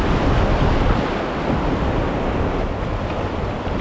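Whitewater rapid rushing and churning around an inflatable packraft as it runs through, a loud steady rush, with wind rumble on the microphone.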